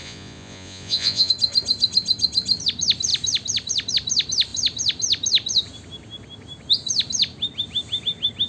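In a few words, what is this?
munia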